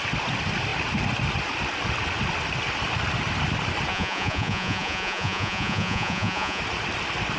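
Small rocky mountain brook babbling over stones and boulders: a steady rushing, splashing hiss of running water with an uneven low rumble underneath.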